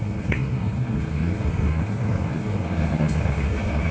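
A single sharp metallic clink about half a second in, from small steel valve parts being handled on a motorcycle cylinder head, over a steady low rumble.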